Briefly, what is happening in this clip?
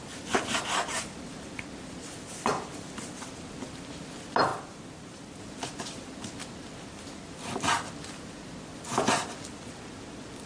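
A knife slicing raw pork belly on a wooden cutting board: short groups of sawing cuts scattered through.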